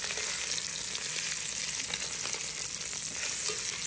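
Chicken thighs searing in hot oil in a pot, sizzling steadily, with faint clicks of metal tongs as the pieces are turned.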